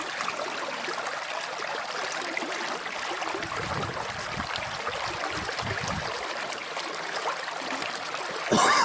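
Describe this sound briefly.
Steady rushing of a shallow river running over a riffle.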